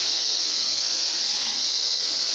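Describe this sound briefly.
A dense chorus of insects drones without a break in one steady high-pitched band.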